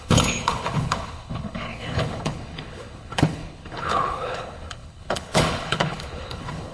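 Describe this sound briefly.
Steel Craftsman tool chest drawers being worked.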